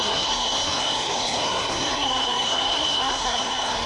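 Radio-controlled scale trucks driving: a steady mechanical whine and hum with a high, unchanging tone.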